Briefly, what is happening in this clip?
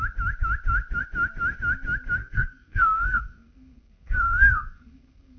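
Loud, repeated warbling whistles at one steady pitch.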